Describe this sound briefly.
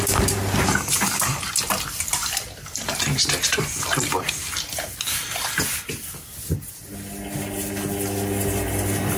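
AEG Öko Lavamat Sensorlogic 6955 front-loading washing machine on slow wash tumbles: wet laundry and water slosh and patter in the turning drum over a steady mechanical hum from the machine.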